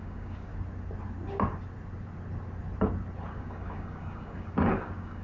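Wooden spoon knocking against a frying pan while stirring a simmering beef stew: four sharp knocks a second or two apart, the loudest about four and a half seconds in, over a faint low hum.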